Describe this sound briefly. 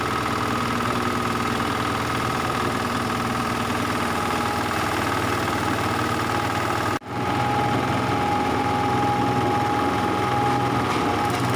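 Multipurpose grass chopper-grinder running steadily under load, grinding peanut shells into fine powder. A continuous machine hum with a steady tone, broken by two brief dips.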